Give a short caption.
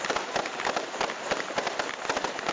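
Hardix Aftershock Thunder firework cake, a 90-shot report cake, firing a fast, unbroken barrage of bangs.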